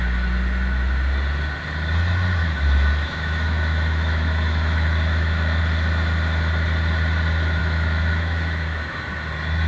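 John Deere wheel loader's diesel engine running steadily as it works at the feed stack. The engine note rises briefly twice, once about two seconds in and again near the end.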